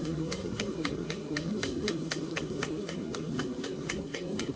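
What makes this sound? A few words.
hammer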